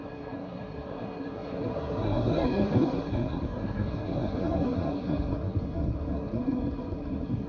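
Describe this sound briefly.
Alstom Citadis tram approaching and passing at close range.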